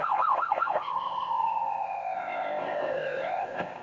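Police car siren from a roof-mounted speaker, first in a fast yelp and then, about half a second in, slowing into one long falling wail. The wail rises briefly and cuts off near the end, followed by a couple of short knocks.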